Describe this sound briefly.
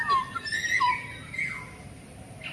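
Black-naped oriole (kepodang) calling.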